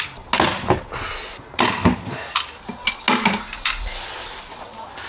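Staple gun firing staples through carpet into a wooden cat-tree platform: a string of about eight sharp snaps at uneven spacing.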